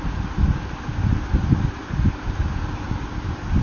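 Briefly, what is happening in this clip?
Steady room-fan-like air noise with a faint hum, and an uneven low rumble of moving air on the microphone.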